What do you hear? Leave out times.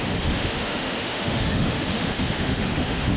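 Hurricane Sandy's wind blowing hard through trees, with rain, steady rushing noise. Gusts buffet the microphone in uneven low rumbles that rise and fall.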